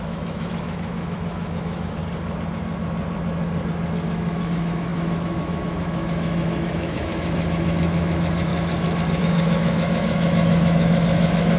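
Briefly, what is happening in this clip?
Two diesel switcher locomotives running at low throttle as they haul a train of covered hoppers, with a steady low engine hum.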